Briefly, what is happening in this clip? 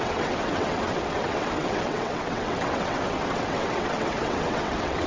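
Heavy rain falling steadily, heard from indoors as an even hiss.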